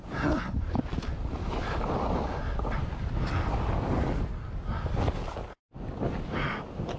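Wind rushing over the microphone of a skier's camera while skis hiss and scrape through snow on a run. The sound cuts out completely for a moment about five and a half seconds in, then comes back as quieter wind noise.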